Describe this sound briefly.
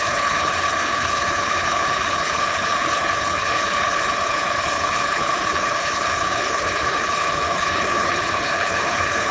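Wood lathe running with a steady motor whine.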